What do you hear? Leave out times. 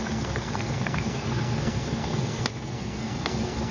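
Mandazi dough pieces deep-frying in hot oil: a steady sizzling and bubbling, with a few brief clicks.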